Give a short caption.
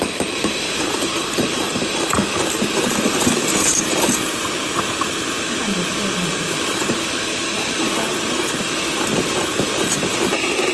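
Electric hand mixer running steadily, its wire whisk beating egg whites with cream of tartar into a white foam in a stainless steel bowl.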